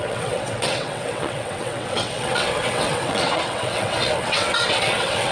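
Stir-frying in a wok: a metal spatula clanks and scrapes against the wok about half a dozen times, the loudest strikes near the end, over the steady rushing of the gas wok burner.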